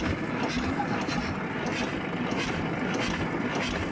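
An old diesel tractor engine running just after a cold start, with a sharp beat repeating a little under twice a second over a continuous rumble.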